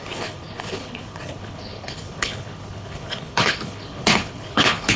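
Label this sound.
cutlery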